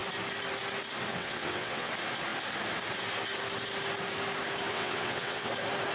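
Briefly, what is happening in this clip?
EPS styrofoam recycling pelletizer line running: the crusher shredding foam and the blower and extruder running together as a loud, steady machine noise with a steady mid-pitched tone through it.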